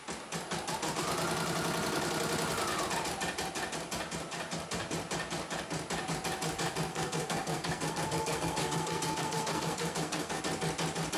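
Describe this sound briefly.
CNY E900 portable embroidery machine stitching a test design, with a fast, even clatter of needle strokes.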